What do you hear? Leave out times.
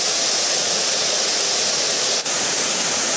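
Mountain stream rushing and splashing over boulders.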